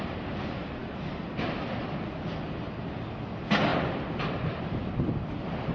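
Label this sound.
freight train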